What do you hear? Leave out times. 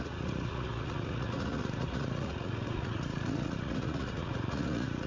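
KTM 250 dirt bike engine heard from on the bike, running continuously with the revs rising and falling as the rider works the throttle along the trail.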